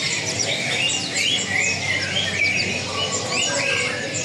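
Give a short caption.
Many caged sunbirds (kolibri ninja) chirping and twittering together: short, high notes that overlap one another.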